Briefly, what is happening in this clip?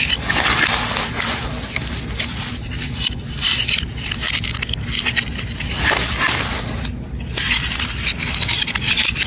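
3D puzzle pieces being handled and fitted together: irregular crisp clicks, snips and short scrapes of stiff paper and board.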